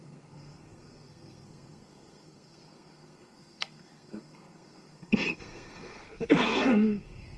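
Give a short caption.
Crickets chirring steadily.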